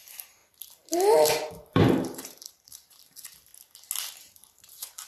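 Children handling juice cartons, straws and wrappers on a table: light rustles and clicks, a short rising pitched sound about a second in, then a single loud knock with a low thud about two seconds in.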